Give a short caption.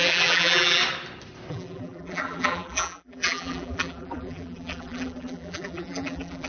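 Battery-powered hydraulic pipe press tool crimping a brass press fitting onto plastic pipe.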